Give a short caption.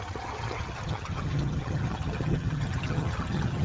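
River water running and splashing around a swimmer wading and swimming through the current.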